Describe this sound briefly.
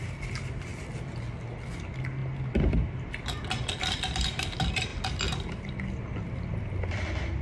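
Close-miked eating sounds: spaghetti slurped and chewed.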